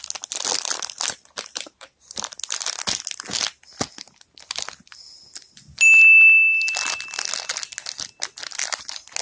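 Soft plastic wipes pack crinkling and its plastic flip-top lid clicking as a baby grabs and handles it. About five and a half seconds in, a single loud, bright ding rings out and fades over about a second.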